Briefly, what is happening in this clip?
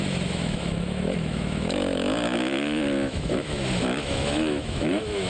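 Honda 250 motocross bike's engine revving hard and falling back again and again as the rider accelerates, shifts and slows for corners, heard up close from the bike.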